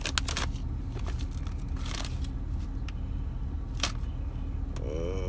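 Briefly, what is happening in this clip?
Plastic packaging of soft-plastic fishing baits crinkling and clicking as the packs are rummaged through, over a steady low hum.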